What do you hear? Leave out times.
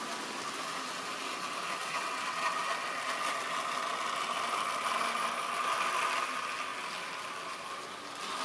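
Model railway train running on the layout.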